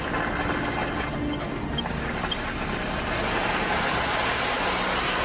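Jeep Liberty off-roader's engine running, with a hissing rush of noise that builds from about three seconds in and eases near the end.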